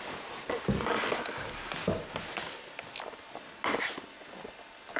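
Irregular knocks, taps and rubbing sounds, about ten in a row and unevenly spaced, the loudest around one second and four seconds in, fading near the end.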